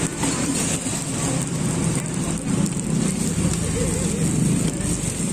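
Egg and macaroni frying in a multi-cup metal griddle pan: a steady sizzle, with a few light clicks of a spoon against the pan and a low rumble of street traffic under it.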